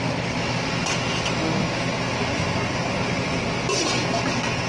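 A light knock about a second in, then near the end a glass steamer lid set down onto a metal steamer, clattering once and rattling a few times as it settles, over a steady background hiss.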